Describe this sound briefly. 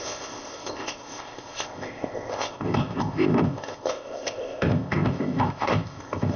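Adjustable hand reamer with a pilot guide being turned through bronze main bearings, scraping and rasping in irregular strokes as it cuts, with small metallic clicks.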